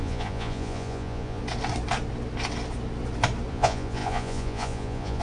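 Light clicks and scrapes of hands working the last bolt through the rubber seal into a sump pump cover: a few scattered small taps over a steady low hum.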